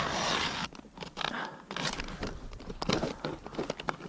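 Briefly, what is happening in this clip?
Hand-cranked ice auger boring through lake ice.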